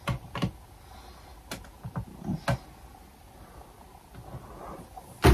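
Scattered light clicks and taps from hands handling a cardboard collection box and the plastic figure inside it, with a louder knock and rustle about five seconds in.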